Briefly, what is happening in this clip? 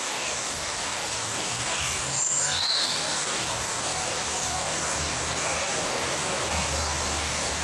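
Steady rushing outdoor background noise.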